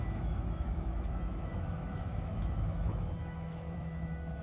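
Sportfishing boat's engine running steadily with a low drone, under a haze of wind and sea noise.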